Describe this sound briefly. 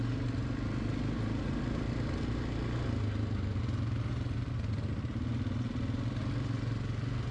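ATV (quad bike) engine running close by.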